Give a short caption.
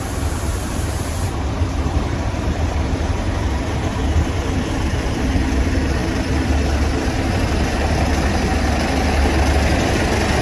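Diesel engine of a GWR Class 150 Sprinter diesel multiple unit running with a steady low hum.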